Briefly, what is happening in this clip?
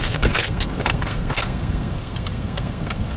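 Irregular clicks and rustles of handling noise from a hand-held camera being moved about.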